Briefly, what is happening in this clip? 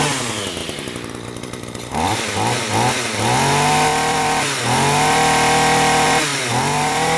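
A 24 cc Echo two-stroke brush cutter is pull-started: two short pulls of the cord.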